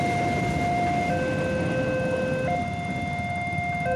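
Railway level-crossing warning alarm sounding a slow alternating two-note signal, high then low, each note about a second and a half long, warning road traffic that the crossing is closed. Motorcycle engines idle underneath.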